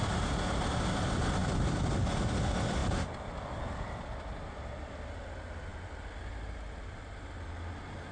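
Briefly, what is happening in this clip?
Riding noise on a Triumph Tiger 900 GT Pro motorcycle with its three-cylinder engine at road speed: a steady rush of wind and road noise over the engine's drone.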